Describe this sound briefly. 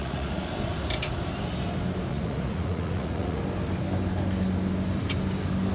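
Steady low rumble of street traffic, with a few sharp clicks of a steel spatula on a flat steel griddle.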